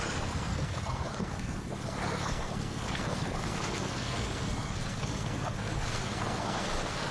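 Boat engine running steadily, a low even hum, under wind noise on the microphone.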